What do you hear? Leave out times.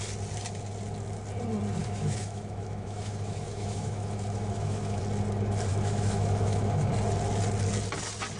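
Paint roller working resin into 1708 biaxial fiberglass cloth, a continuous wet crackling squish as the air is rolled out of the layers.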